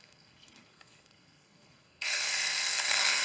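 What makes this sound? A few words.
electric chainsaw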